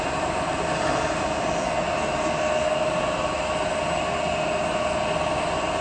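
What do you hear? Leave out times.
CNC lathe spindle running at 1000 rpm with no cut being taken: a steady mid-pitched whine over an even mechanical hum.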